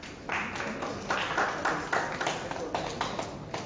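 Scattered hand clapping from a small audience: irregular claps, about four or five a second, stopping near the end.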